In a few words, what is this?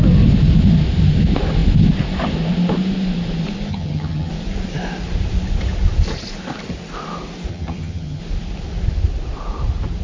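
wind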